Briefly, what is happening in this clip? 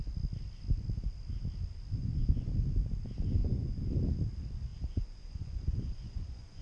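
Gusty wind buffeting the microphone in uneven low rumbles that swell and fade, over a steady high-pitched insect chorus.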